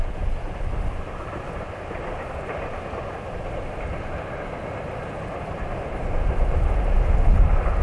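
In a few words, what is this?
freight train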